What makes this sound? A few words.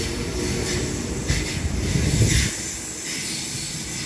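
electric train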